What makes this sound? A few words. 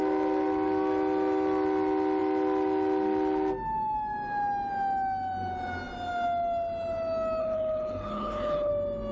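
fire truck siren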